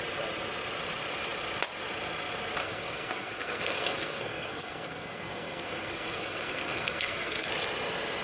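A balloon packed with water beads bursting with one sharp pop as scissors cut it, about one and a half seconds in. Small crackles follow a couple of seconds later and again near the end as the loose beads scatter over the asphalt.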